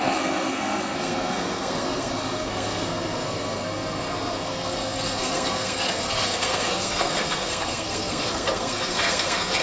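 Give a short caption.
Shaktimaan 3737 sugarcane harvester's diesel engine and cutting and elevator machinery running steadily under load as it harvests cane. The drone eases a little as the machine draws away.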